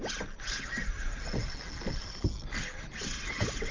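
Small waves slapping against a plastic kayak hull: short, irregular low knocks, a few to the second, over a steady low wash of water.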